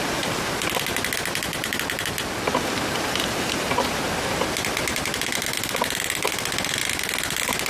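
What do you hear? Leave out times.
Aftermarket drag clicker on an ABU Ambassadeur 4500C baitcasting reel clicking in several runs of rapid clicks, with short pauses between them.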